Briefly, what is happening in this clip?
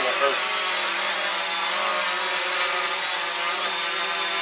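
DJI Mavic Pro quadcopter hovering close overhead: the steady buzzing hum of its four propellers with a high-pitched whine over it.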